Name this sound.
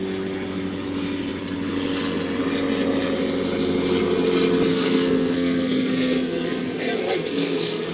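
engine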